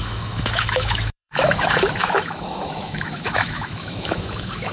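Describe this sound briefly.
A small sunfish tossed back into a shallow creek lands with a small splash. After a cut comes faint splashing and the knocks of a spinning rod and reel being handled as the next fish is reeled in.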